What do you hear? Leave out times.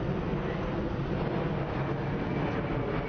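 Metra commuter train's diesel locomotive pulling away, its engine running loud and steady.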